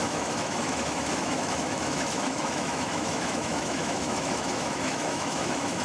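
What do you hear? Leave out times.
Aveling and Porter steam road roller on the move along a road: a loud, steady running noise of the engine and its iron rolls on the road surface, heard from just behind it.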